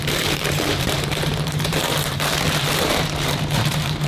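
Clear plastic clothing bag crinkling in irregular bursts as hands pull a T-shirt out of it.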